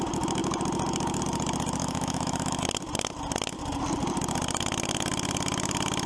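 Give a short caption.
A go-kart's 670cc Predator V-twin engine running steadily under way.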